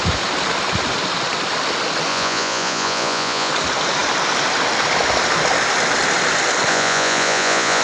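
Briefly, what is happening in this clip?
Shallow creek running over stones and pebbles.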